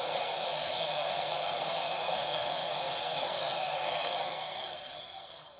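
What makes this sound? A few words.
heat gun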